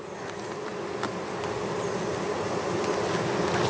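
Honey bees buzzing around an opened hive: a steady hum that grows steadily louder, with a few faint clicks.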